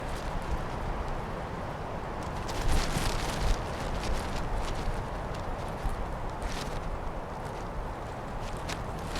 Lithuania, Utena, plastic in wind
some plastic package partly frozen in snow
Utenos apskritis, Lietuva, European Union, 16 March